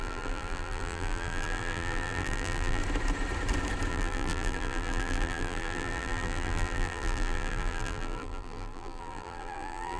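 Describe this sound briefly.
Traxxas X-Maxx's brushless electric motor and drivetrain whining, the pitch rising and falling several times as the throttle changes, over a steady low rumble as the truck runs across rough grass.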